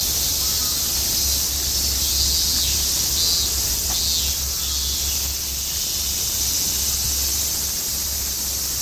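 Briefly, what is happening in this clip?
A steady, high-pitched chorus of cicadas in the summer trees, with a low rumble underneath.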